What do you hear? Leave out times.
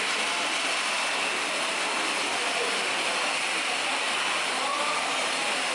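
Rotary glass-bottle filling machine running: a steady, even hiss of machinery with no distinct knocks or rhythm.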